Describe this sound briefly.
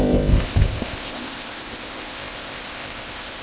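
Sci-fi alien-planet nature ambience: a steady hiss like heavy rain.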